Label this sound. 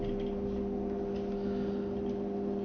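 handling noise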